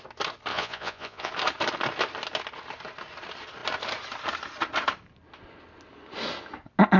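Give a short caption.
Disposable gloves being pulled on.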